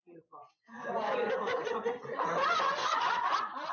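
A group of people bursting into loud, high-pitched laughter about a second in, which lasts until just before the end.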